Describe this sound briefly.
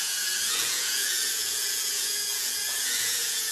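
Small toy quadcopter drone's electric motors and propellers whining at a high pitch, the pitch wavering up and down slightly as it flies.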